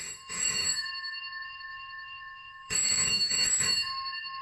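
Rotary-dial desk telephone bell ringing in a double-ring pattern: two quick rings, then a pause of about two seconds, then two more. Each pair leaves the bell tones fading away afterwards.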